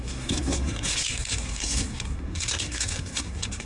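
Paper rustling and crinkling in short bursts as a paper store receipt and game tickets are handled, over a low steady rumble.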